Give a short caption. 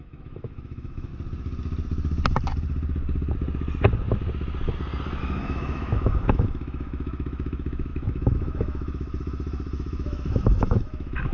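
Lexmoto LXR 125 motorcycle's 125cc engine running through an aftermarket Black Widow exhaust.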